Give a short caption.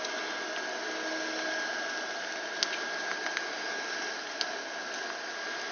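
Light rain.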